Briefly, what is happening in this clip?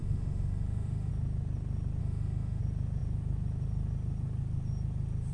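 Low, steady car rumble heard from inside the cabin as the car idles and creeps forward in stopped traffic.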